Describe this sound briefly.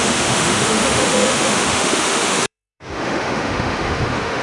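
Steady rush and hiss of falling water from a waterfall and a rocky mountain stream.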